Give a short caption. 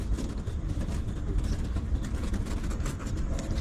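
Newborn puppies suckling at their mother, with scattered small wet clicks, over a steady low rumble.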